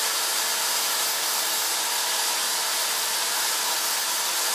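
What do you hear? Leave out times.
A cordless impact driver runs in a few short bursts, driving screws into wood.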